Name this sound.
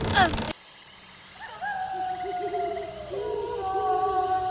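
owl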